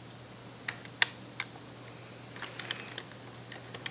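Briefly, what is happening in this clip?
Computer keyboard typed at random in short, irregular bursts of clicks with pauses between. A faint steady low hum runs underneath.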